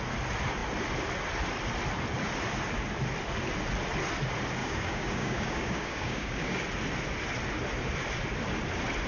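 Whirlpool hot tub jets churning the water: a loud, steady rush of bubbling water.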